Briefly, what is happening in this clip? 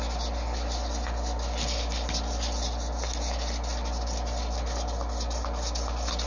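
Cotton swab (Q-tip) stroking and rubbing brown paint onto a paper plate: faint, scratchy strokes with light ticks, over a steady low hum.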